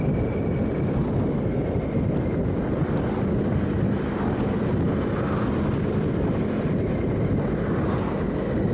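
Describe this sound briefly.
2007 Triumph Sprint ST 1050's three-cylinder engine running at a steady road speed under loud wind rush.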